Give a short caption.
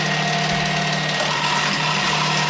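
Thermomix TM6 motor driving the cutter attachment on its thick slicing setting, slicing onion pushed through the feed tube.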